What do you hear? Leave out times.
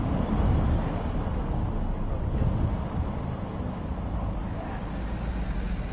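Car being driven: steady low engine and tyre road noise.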